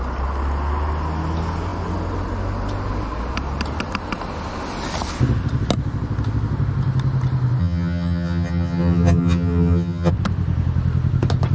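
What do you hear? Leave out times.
Small clicks and clatter of a fuel nozzle and filler cap.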